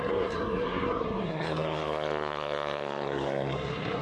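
Grumman G-164 Ag-Cat biplane's engine and propeller passing close, loud, its pitch dropping as it goes by about halfway through, over a steady low drone.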